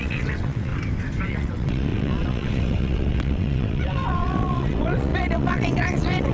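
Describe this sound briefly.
Heavy wind buffeting on an action camera's microphone as it moves along with a BMX rider: a loud, steady rumble.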